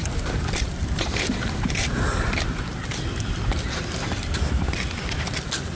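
Footsteps on asphalt, about two a second and evenly paced, over a steady low rumble from a pushed stroller wagon's wheels rolling on the pavement.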